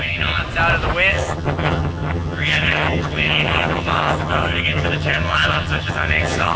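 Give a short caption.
Strong wind buffeting the camera microphone on a sailboat under way, a loud, steady low rumble with voices talking over it.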